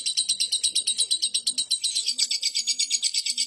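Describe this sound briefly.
Lovebird 'ngekek'.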